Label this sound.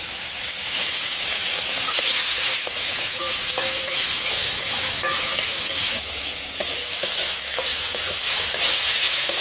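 frying food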